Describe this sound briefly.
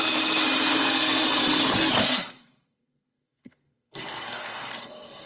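Cordless drill boring a twist bit into a pine beam.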